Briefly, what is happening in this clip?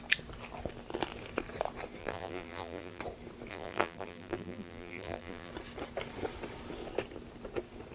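Close-miked chewing of a mouthful of untoasted tuna sub on herb and cheese bread with pickles and peppers: irregular small crunches and mouth clicks, faint.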